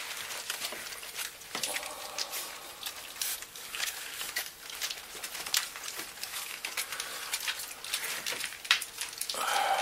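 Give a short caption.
Four-week-old puppies eating soft food off a paper plate: many small wet clicks of lapping and chewing, with paper crinkling.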